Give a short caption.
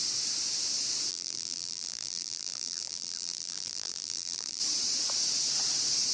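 A steady, high-pitched chorus of cicadas.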